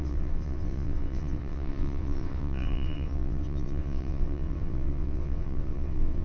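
Steady engine and tyre rumble heard inside a car's cabin while driving, with a brief high tone about three seconds in.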